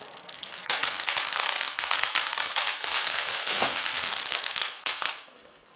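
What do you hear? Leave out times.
Plastic wrapper of a graham-cracker sleeve crinkling, close up.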